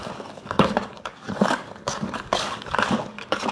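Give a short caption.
A hand stirring a gritty bonsai soil mix of organic compost, pumice and fine volcanic stone in a plastic bucket.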